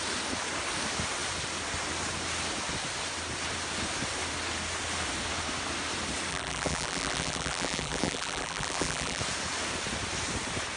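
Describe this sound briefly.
A moving boat's bow wave: water rushing and churning against the hull, with wind buffeting the microphone and a low steady hum underneath.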